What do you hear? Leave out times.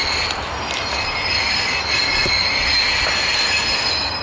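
Steel wheels of a diesel railcar squealing.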